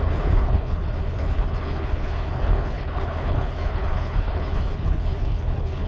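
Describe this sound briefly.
Caterpillar 140H motor grader's diesel engine running steadily with a deep, even hum, heard close from on top of the machine.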